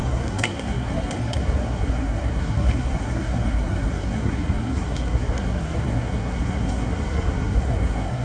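Steady low rumble of background noise with a few faint, short clicks.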